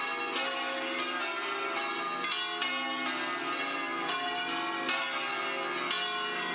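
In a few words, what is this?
church bells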